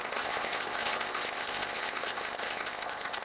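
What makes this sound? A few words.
tractor engine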